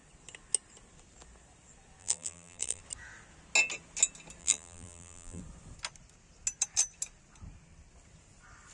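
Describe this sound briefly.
Hand tools and small metal motorcycle parts clinking and tapping in scattered sharp clicks as parts are fitted.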